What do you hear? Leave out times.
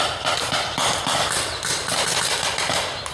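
Footsteps crunching through dry grass, twigs and leaves.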